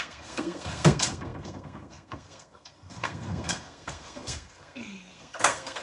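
Knocks, bumps and rustling of household things being handled and put away, with a sharp knock about a second in and another about five and a half seconds in.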